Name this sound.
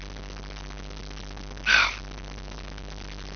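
breath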